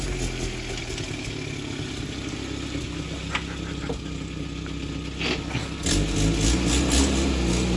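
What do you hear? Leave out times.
Land Rover Series III's 2.25-litre four-cylinder petrol engine labouring through deep mud, revving up and down in several pushes and growing louder as it comes closer, with a few knocks and rattles.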